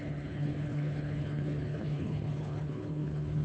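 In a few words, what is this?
outboard motor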